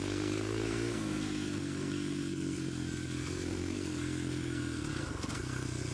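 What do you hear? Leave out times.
Kawasaki KLX 140R F dirt bike's air-cooled single-cylinder four-stroke engine running hard on a trail ride. Its pitch climbs and drops again and again as the throttle is opened and closed.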